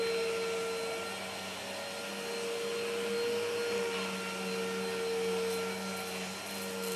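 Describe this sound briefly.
Bissell Helix upright vacuum cleaner running on carpet.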